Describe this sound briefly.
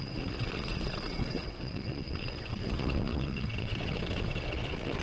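Mountain bike riding over a rough clay-and-rock forest trail: tyres rolling with constant rattling and clatter from the bike, many short knocks as it hits bumps, over a low rumble.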